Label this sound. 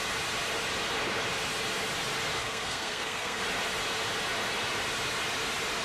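steam locomotive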